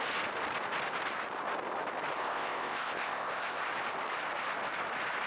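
Steady rush of wind buffeting the microphone, mixed with the roar and spray of a large waterfall close by.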